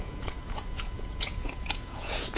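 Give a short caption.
Close-miked eating sounds: biting into and chewing a soft, sauce-coated food, with scattered short clicks and wet smacks, over a faint steady tone.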